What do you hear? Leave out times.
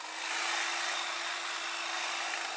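Chainsaw running flat out, a steady whine as it cuts into a thick weed stalk.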